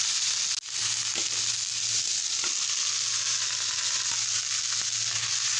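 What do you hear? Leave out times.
Chopped vegetables sizzling as they fry in hot oil in a kadhai, stirred with a wooden spatula that scrapes and knocks against the pan now and then.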